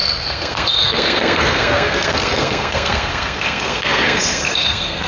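Sneakers squeaking on a hardwood sports-hall floor, with sharp thuds of dodgeballs hitting and bouncing and indistinct shouts from players, echoing in a large hall. The sound is loudest and busiest in the middle of the stretch.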